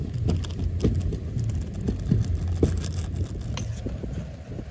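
Seasoning sachet crinkling, then a plastic spoon stirring instant noodles in an aluminium camping pot, with many small scrapes and clicks against the pot, over a low steady rumble.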